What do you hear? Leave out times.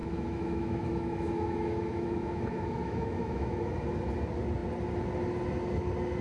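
Siemens S70 light rail train running between stations, heard from on board.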